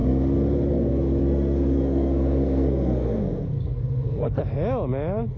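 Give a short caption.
Polaris RZR side-by-side's engine pulling under load as it climbs a steep, rutted dirt hill, its pitch shifting as the driver works the throttle.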